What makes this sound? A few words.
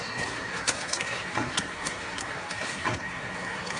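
packing machine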